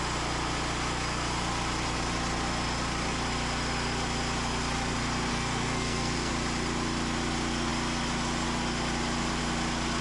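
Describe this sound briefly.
Petrol engine of a Frontier OS27 portable bandsaw mill running steadily at high speed as the band blade saws through an ash log.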